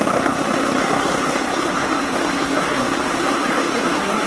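Honda Grom 125's single-cylinder engine through a Moriwaki ZERO full exhaust, running at a steady pitch while riding at speed, with wind rushing over the microphone.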